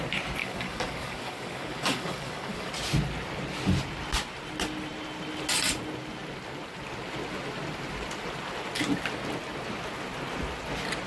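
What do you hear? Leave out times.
Eggs being cracked against the rim of a metal kadhai and dropped into onion-tomato masala: scattered sharp taps and clicks.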